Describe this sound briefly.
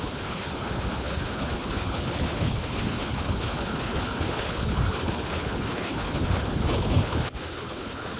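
Waterfall pouring down a stepped rock face.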